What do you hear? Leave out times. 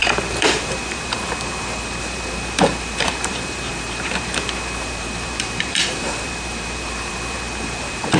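Small plastic toy pieces clicking and tapping as they are handled and fitted onto a plastic playset.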